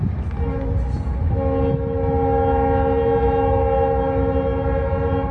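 Diesel freight locomotive's air horn sounding one long, level blast that begins about half a second in and swells, over the rumble of the train.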